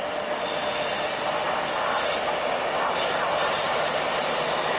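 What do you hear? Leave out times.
DB Cargo Class 60 diesel locomotive hauling a heavy steel train, approaching and passing close by, growing steadily louder.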